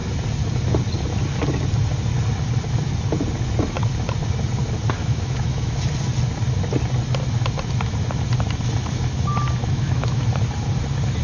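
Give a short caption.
Steady hiss with a low rumble underneath, and scattered light clicks and taps as utensils and food are handled.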